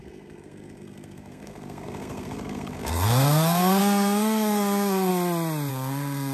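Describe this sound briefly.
Stihl MS 201 two-stroke chainsaw cutting through a fallen tree trunk: it idles.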